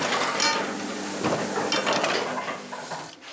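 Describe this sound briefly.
Flatbed cylinder proof press running.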